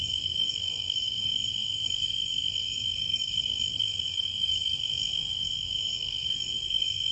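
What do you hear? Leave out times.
A steady chorus of crickets: one continuous high trill.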